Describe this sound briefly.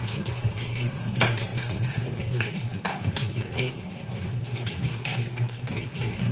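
Wood fire crackling in a fireplace, with irregular sharp pops and snaps over a steady low hum.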